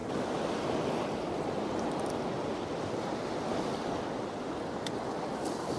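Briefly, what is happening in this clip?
Ocean surf breaking on a sandy beach.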